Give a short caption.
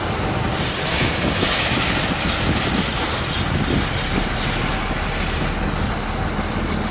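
Airport apron shuttle bus engine running, heard from inside the bus as a steady low hum under broad road and air noise.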